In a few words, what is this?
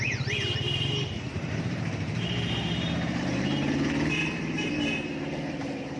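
street traffic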